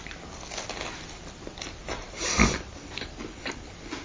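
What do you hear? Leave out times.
Close-up mouth sounds of biting and chewing a slice of homemade ham-and-cheese pizza: scattered clicks and soft crunches, with a few louder noises.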